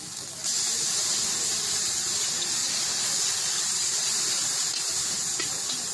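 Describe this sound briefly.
Battered slices deep-frying in hot oil in an iron karahi.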